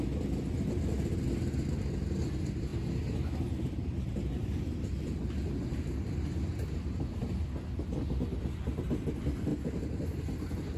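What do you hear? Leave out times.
Loaded coal hopper cars rolling past close by: a steady, low rumble of steel wheels on the rails.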